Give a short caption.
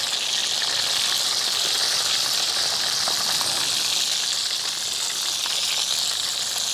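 Fish deep-frying in a pot of hot oil.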